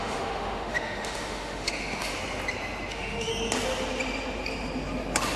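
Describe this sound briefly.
Badminton play: rackets striking a shuttlecock at irregular intervals, with short high squeaks of players' shoes on the court floor.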